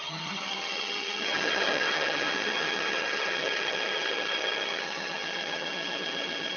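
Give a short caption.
Bench pillar drill spinning up and boring a recess into oak with a forstner bit.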